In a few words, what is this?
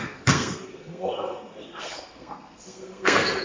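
basketball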